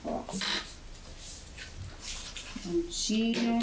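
Brief wordless vocal sounds from a woman: a short hum just after the start and a longer held, pitched vocal sound near the end, with faint paper handling between them.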